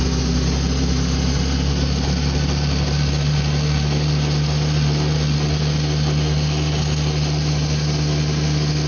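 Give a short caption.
A motor tricycle's small motorcycle engine struggling as it carries the rider along: a loud, steady drone that barely changes in pitch.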